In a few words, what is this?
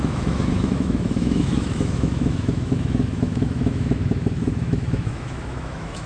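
motorcycle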